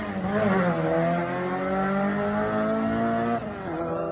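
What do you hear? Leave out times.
Car engine revving and accelerating hard, its pitch climbing steadily.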